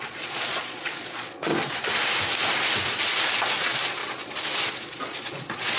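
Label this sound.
plastic bag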